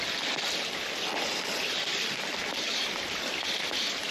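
Rain falling steadily on the water, with a few sharp drops tapping close by at irregular moments.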